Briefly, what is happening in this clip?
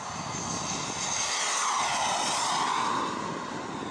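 The small turbine engine of a radio-controlled Black Horse Viperjet model jet, whining and rushing as the jet flies around.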